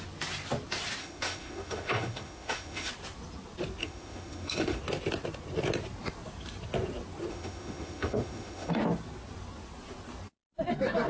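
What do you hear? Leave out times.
A string of irregular clicks and knocks, a few of them louder.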